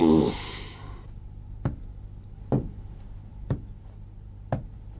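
A man's breathy, voiced 'ahh' after a drink, then footsteps in hard-soled shoes on a hard floor, one step about every second.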